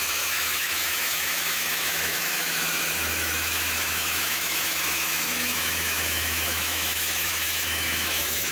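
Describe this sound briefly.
Pressure washer running, its pump humming steadily under the hiss of the water jet spraying over an engine.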